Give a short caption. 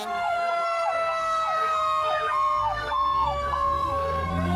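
Several fire truck sirens sounding at once, overlapping wails, a fast yelp and long slowly falling tones.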